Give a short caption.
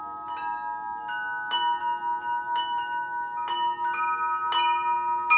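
Metal tube wind chime ringing: its tubes are struck again and again at an uneven pace, each clear bell-like note ringing on and overlapping the next.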